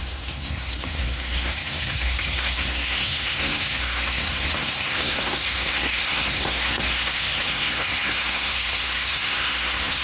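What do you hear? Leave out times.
Pieces of silver carp shallow-frying in hot oil in a wok, a steady sizzle with a couple of sharper pops.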